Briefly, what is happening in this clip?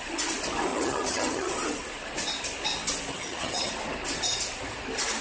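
Automatic bottle screen printer cycling: several short, sharp hisses of compressed air from its pneumatic cylinders and valves, over the machine's steady mechanical running noise.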